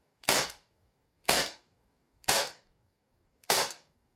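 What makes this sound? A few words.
air pistol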